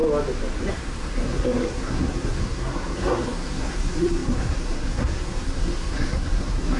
veranda, Daisen-in, Kyoto - quiet garden
gardens sonority, wind, murmur of people, wooden house
Kyōto-shi, Kyōto-fu, Japan, 3 November 2014, 13:01